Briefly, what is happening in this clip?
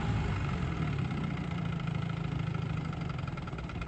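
1962 Commodore 7.5 hp two-stroke outboard, built by West Bend, running steadily under way.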